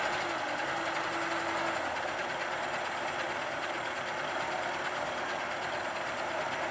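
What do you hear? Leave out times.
KamAZ-55111 dump truck's V8 diesel engine running steadily while the hydraulic hoist raises the loaded body to tip sand.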